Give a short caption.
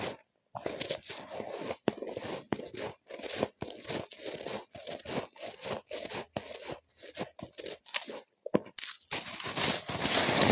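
Freezer frost being bitten and chewed, close to the microphone: a rapid run of crisp crunches with short breaks.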